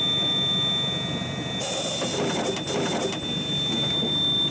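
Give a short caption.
Inside a city bus standing at a traffic light.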